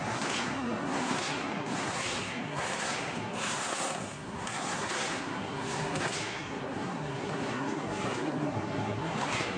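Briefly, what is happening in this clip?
Skis carving slalom turns on hard snow.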